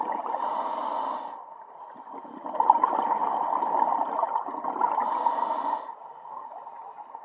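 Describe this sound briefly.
Scuba diver breathing through a regulator underwater.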